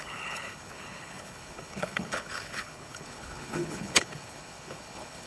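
Large knife cutting through raw catfish fillet on a wooden cutting board: soft slicing with scattered light clicks and taps, and one sharp tap about three and a half seconds in.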